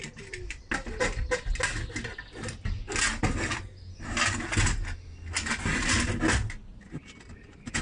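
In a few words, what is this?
drill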